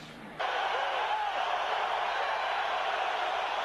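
Steady crowd noise from a football stadium crowd, coming in suddenly about half a second in after a quieter moment.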